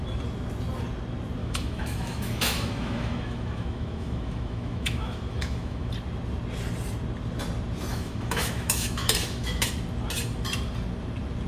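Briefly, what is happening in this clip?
Metal chopsticks clicking and clinking against a metal noodle bowl as noodles are stirred and picked up.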